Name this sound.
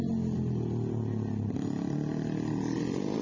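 motorcycle engine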